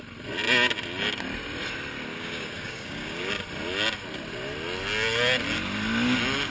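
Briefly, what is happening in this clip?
KTM EXC 450 four-stroke single-cylinder enduro motorcycle, heard from the rider's own bike.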